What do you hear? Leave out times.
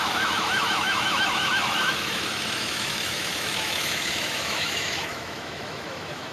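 Vehicle siren wailing up and holding its pitch.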